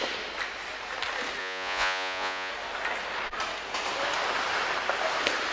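Ice hockey game heard from the stands: a steady rink hiss with scattered sharp clacks of sticks and puck on the ice and boards.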